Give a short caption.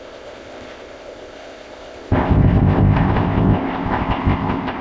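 Construction-site ambience: a steady mechanical din with irregular low rumbling gusts, typical of wind buffeting the microphone.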